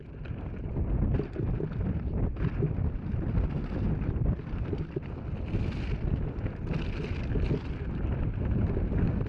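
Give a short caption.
Wind buffeting the microphone and tyres rolling over a dirt and gravel trail on a fast mountain-bike descent, with many sharp knocks and rattles from the bike over bumps.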